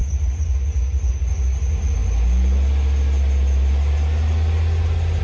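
LS V8 engine running with its revs held up by a cable-actuated hand throttle, a steady low rumble heard from inside the cab that gets a little louder about one and a half seconds in.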